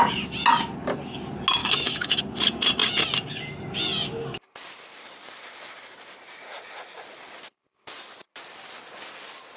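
Sharp metal clinks of a paint can and a spray gun's steel paint cup being handled. Then a compressed-air gravity-feed paint spray gun hisses steadily as it sprays black paint, breaking off briefly a few times.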